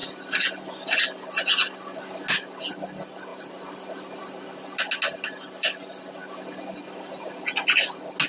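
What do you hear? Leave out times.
Kitchen knife chopping a carrot on a cutting board.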